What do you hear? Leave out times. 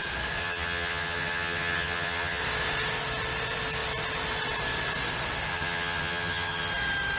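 Electric drill in a magnetic drill base running steadily under load, its bit cutting into a gun safe's steel wall, a high whine with brief dips in pitch where the bit bites harder and the motor slows.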